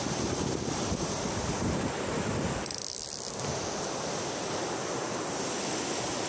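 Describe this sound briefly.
River water rushing over rocks in a shallow rapid, a steady rush.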